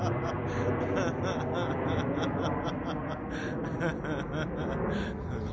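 Airplane flying overhead: a steady low rumble that runs through the whole stretch, with faint voices under it.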